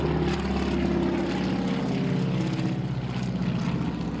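Crop duster's engine and propeller droning steadily as the plane flies low overhead, easing slightly down in pitch about halfway through as it passes.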